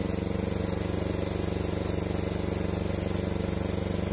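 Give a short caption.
Honda GX160 single-cylinder four-stroke engine running on hydrogen gas. It runs steadily.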